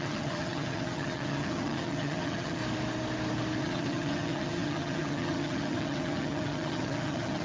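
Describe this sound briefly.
Case IH combine harvester running, a dense steady machine drone with a few steady engine tones.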